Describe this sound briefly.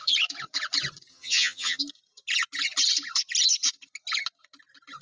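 A flock of budgerigars chirping and chattering in quick, dense bursts, with short pauses between.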